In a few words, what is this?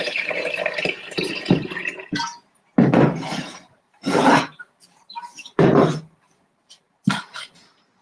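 pouring liquid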